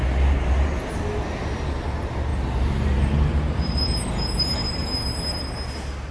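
Road traffic: motorcycles and cars passing on a wide road, a steady low rumble of engines and tyres that swells twice as vehicles go by and fades near the end.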